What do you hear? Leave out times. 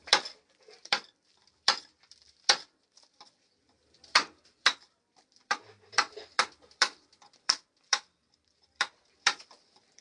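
Wood-carving chisel driven into a wooden block by repeated hammer blows.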